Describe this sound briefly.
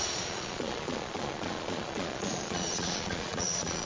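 Rubber mallet tapping a vinyl mull strip down along the joint between two replacement window units.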